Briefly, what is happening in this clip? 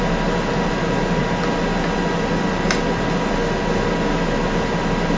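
A few faint, sharp clicks of a computer mouse over a steady low hum.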